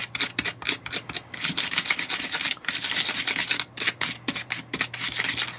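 Small plastic spoon rapidly stirring and scraping a grainy gummy mix of powder and water in a plastic tray: a gritty, crunchy sound made of quick, irregular strokes, several a second, from sugar granules not yet dissolved.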